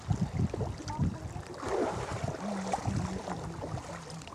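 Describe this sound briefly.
Shallow seawater sloshing and splashing as people wade through it, with irregular low thumps.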